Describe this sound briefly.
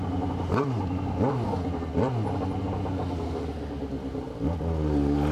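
Motorcycle engine heard from the rider's seat while riding.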